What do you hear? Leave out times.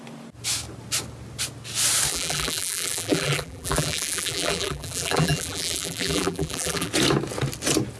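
Slime squeezed and pressed by hand: dense, wet crackling and popping clicks from trapped air.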